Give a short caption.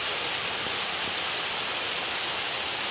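Small waterfall pouring over sandstone ledges into a plunge pool: a steady, unbroken rush of falling water.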